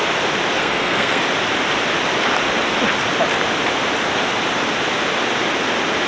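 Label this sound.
river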